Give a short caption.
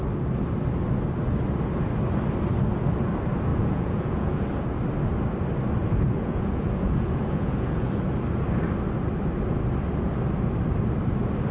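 Steady road and engine noise of a car driving at expressway speed, heard from inside the cabin.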